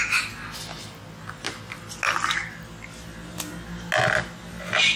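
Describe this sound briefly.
Scattered clinks and knocks of drinking glasses and a steel ladle handled over a steel tray and bowl.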